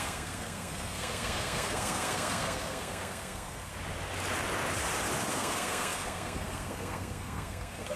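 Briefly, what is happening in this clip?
Small waves washing up onto a sandy beach.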